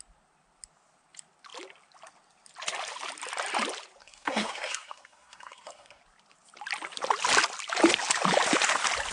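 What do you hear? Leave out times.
River water sloshing and splashing in bursts.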